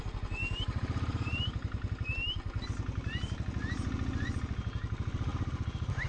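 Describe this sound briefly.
Motorcycle engine running steadily under way, its rapid firing pulses loud throughout.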